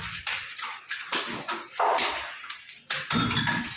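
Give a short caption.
A mason's trowel throwing cement plaster onto a brick wall: a run of sharp taps and wet slaps.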